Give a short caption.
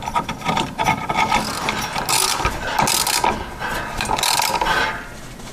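Socket ratchet clicking in quick runs as it tightens the mounting bolt of a new idler pulley, with scattered small metal knocks and clicks before the ratcheting starts.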